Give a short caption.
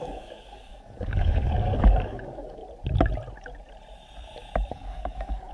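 A scuba diver breathing underwater.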